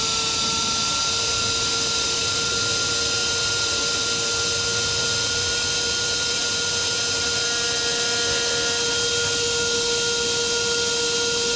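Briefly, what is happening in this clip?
Drone motor spinning a three-blade propeller inside a 3D-printed guard ring on a test stand.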